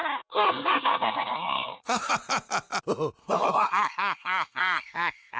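Several young men laughing in repeated ha-ha bursts, broken off abruptly several times by edits.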